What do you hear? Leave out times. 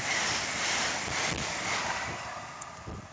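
LNER electric express train running through the station at speed.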